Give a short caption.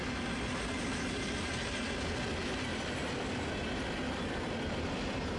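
Union Pacific manifest freight train's cars rolling past at a steady speed, a loud, continuous rumble of steel wheels on rail.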